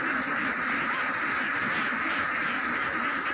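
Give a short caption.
A large flock of domestic ducks quacking all at once, many overlapping calls blending into a steady, unbroken chorus.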